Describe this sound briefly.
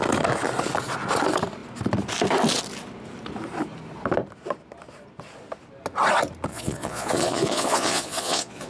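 Shrink-wrap on a cardboard trading-card box being slit with a box-cutter blade and pulled away, with fingers scraping and rubbing over the box. The sound comes in uneven stretches of scraping and rustling, with short pauses between them.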